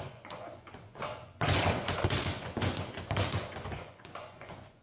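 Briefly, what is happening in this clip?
Speed bag being punched in a fast, steady rhythm, the bag rattling off the rebound board.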